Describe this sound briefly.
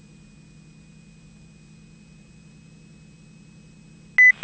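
Low, steady drone of a Cessna Turbo 206 in flight on final approach.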